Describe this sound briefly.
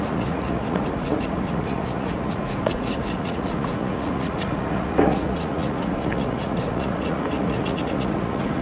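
Stiff paint-brush bristles scratching back and forth over the hard plastic plates of a miniature in rapid strokes during dry brushing, with a few light knocks.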